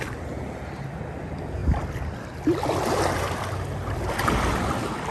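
Shallow seawater sloshing and lapping around feet wading over rocks, with wind buffeting the microphone; the water and wind noise grow louder about two and a half seconds in.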